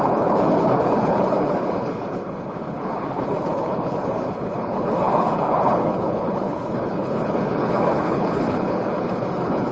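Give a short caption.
Steady road noise inside a car cruising at about 70 km/h, picked up by a dashcam's microphone: an even rush of tyre and engine noise that swells gently now and then.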